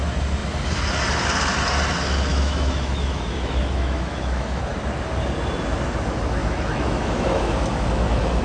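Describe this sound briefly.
Avianca Airbus A320-214 passing overhead in its climb after takeoff.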